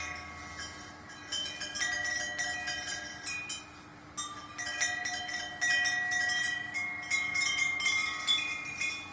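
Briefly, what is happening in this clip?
Aluminium tube wind chime with an owl-shaped top, its tubes struck irregularly by the clapper and ringing on in overlapping tinkling tones.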